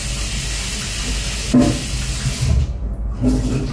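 Kitchen tap running as a steady hiss for almost three seconds, then shut off, with one sharp knock partway through, like something set down in the sink; faint clatter follows.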